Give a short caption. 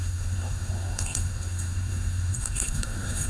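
Keypad buttons of an Ancel FX2000 handheld scan tool clicking.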